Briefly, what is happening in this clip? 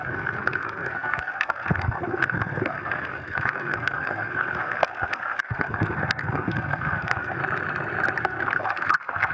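Underwater sound heard through a camera housing.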